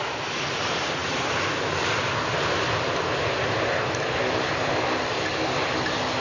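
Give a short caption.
Jet engines of an Airbus A330 tanker (A330-200) on its landing approach.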